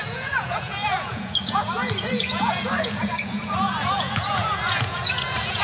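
Basketball game sounds on a hardwood court: the ball dribbling in sharp knocks and sneakers squeaking in many short chirps. Under them runs a steady arena hum.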